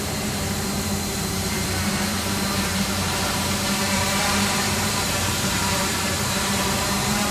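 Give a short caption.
Quanum Venture quadcopter's four brushless Multistar motors and propellers buzzing steadily in a hover, a stack of tones over a propeller hiss that swells slightly now and then as the drone manoeuvres.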